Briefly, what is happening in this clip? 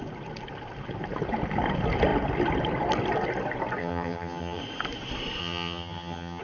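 Scuba diver breathing through a regulator underwater: a faint high hiss on each inhale.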